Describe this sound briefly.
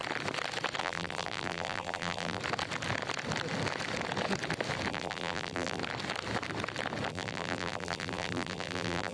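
Very heavy rain pouring down hard on a road, a steady, loud hiss, with the wash of traffic driving through the wet.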